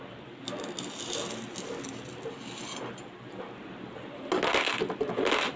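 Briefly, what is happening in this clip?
Dry, uncooked basmati rice poured from its packet into a wooden bowl with a hissing rush of grains.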